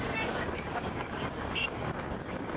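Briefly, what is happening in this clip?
Motorcycle engine of a tricycle running under way, a steady low drone heard from inside the sidecar.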